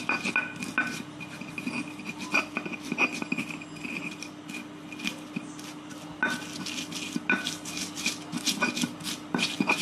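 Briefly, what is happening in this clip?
Stone pestle grinding and pounding a spice paste of chillies, garlic and shallots in a stone mortar (ulekan and cobek): irregular knocks and scrapes of stone on stone in clusters, over a faint steady hum.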